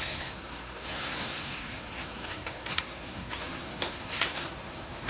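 Pencil scratching across pattern paper in two strokes as a line is drawn, followed by a few light taps and paper rustles, the loudest tap near the end.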